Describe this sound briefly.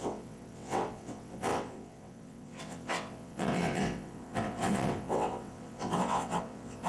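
Kitchen knife cutting on a cutting board: irregular knocks and scrapes, with a few quick clusters of sharper chops.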